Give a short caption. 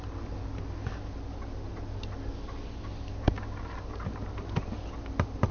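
Small sharp plastic clicks and taps of a plastic B-Daman toy being handled and its parts fitted, scattered irregularly.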